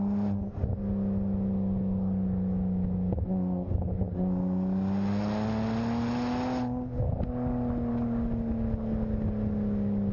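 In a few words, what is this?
car exhaust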